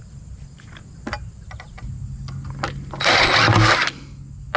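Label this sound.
cordless drill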